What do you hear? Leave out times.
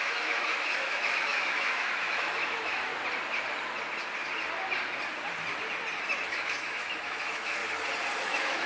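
A large flock of birds calling together in flight at dusk: a dense, unbroken chatter of many overlapping short calls.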